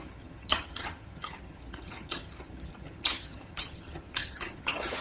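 Close-up eating sounds: food being bitten and chewed, a string of sharp, irregular crunches that get louder in the second half.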